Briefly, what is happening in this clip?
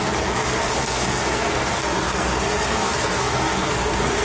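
Fish fillets sizzling on aluminium foil in a hot frying pan: a steady crackling hiss with small pops, over a constant low hum.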